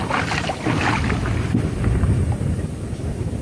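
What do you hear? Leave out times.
Water splashing and sloshing as a person wades in shallow water and handles a plastic bucket, with a few sharp knocks.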